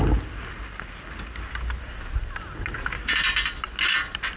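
Skis touching down and scraping across the packed snow of a chairlift's unloading ramp, in two rough bursts about three and four seconds in, after a dull thump near the start, with mechanical rattling of the lift.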